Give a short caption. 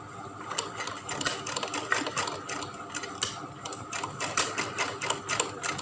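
Sewing machine stitching piping onto a fabric hem, its needle mechanism clicking in a steady rhythm.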